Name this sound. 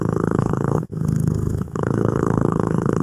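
cat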